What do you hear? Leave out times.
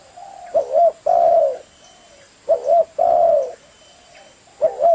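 Spotted dove (tekukur) cooing over and over.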